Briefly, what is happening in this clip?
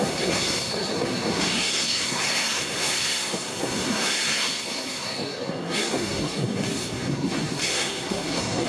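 Passenger trains moving slowly along a platform: a Northern Sprinter diesel unit pulls out and an Avanti West Coast train rolls in. The wheels squeal in a steady high tone through most of it and click over rail joints.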